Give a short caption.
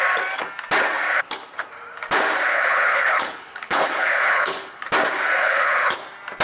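Paslode cordless gas-powered framing nailer driving nails into a hardwood board.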